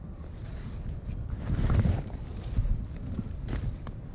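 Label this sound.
wind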